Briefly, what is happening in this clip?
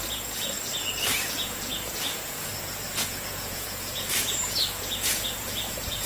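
Outdoor ambience: scattered sharp knocks and clicks, short high chirps, and a steady high insect whine.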